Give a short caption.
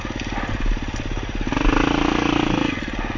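Dirt bike engine revving up and down over and over as the rider works the throttle along a rough trail, with occasional sharp knocks and clatter.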